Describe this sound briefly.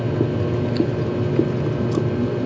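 A person eating chicken and rice by hand.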